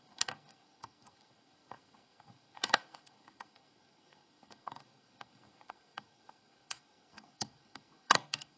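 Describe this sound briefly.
Lock pick working the pin stack of a BKS euro-cylinder held under tension with a wrench: irregular small ticks and scrapes.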